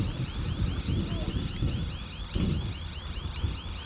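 A high chirp repeating evenly, about five times a second, over low rumbles of wind on the microphone.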